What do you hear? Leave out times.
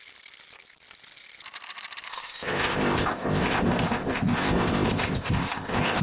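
A paper sack rustling and crackling as anchor rope is dragged out of it and pushed through a hatch into a chain locker, with bumps and knocks.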